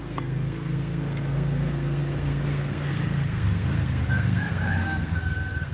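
A low, steady hum drops in pitch a little past halfway, and near the end a long, high, drawn-out call, like a bird's, sounds over it.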